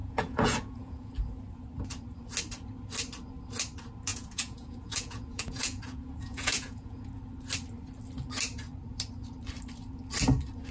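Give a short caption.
Cleaver chopping green onions and pork on a wooden cutting board.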